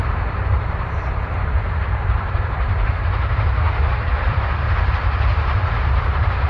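Steam locomotive approaching from a distance under steam, its sound slowly growing louder over a steady low rumble.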